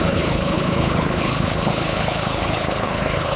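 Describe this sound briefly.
Diesel engine of an MJ3707-800 portable horizontal band sawmill running steadily while the band blade cuts through a large log.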